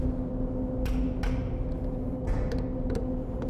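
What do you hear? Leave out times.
A torque wrench and socket working the motor fixing bolts of a robot's belt-drive motor: a series of sharp, scattered metallic clicks as the bolts are tightened to torque. A steady low hum runs underneath.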